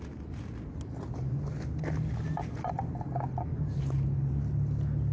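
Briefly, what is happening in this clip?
Kitten eating from a plate on gravel: scattered small clicks and crunches throughout.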